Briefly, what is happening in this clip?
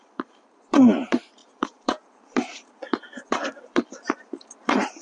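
Tennis ball being rallied against a warped wooden practice wall.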